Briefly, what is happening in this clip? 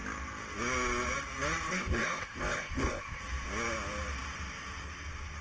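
Motocross dirt bike engine revving hard and dropping back again and again as the rider opens and closes the throttle and shifts through the gears, recorded on the bike with constant wind rush.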